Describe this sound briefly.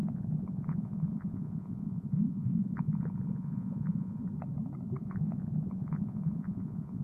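Steady low underwater rumble of an aquarium water ambience, flecked with faint scattered clicks.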